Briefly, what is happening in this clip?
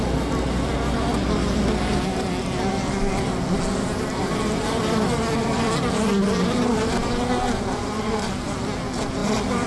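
Continuous buzzing with a wavering pitch, at a fairly steady level with a few brief louder moments.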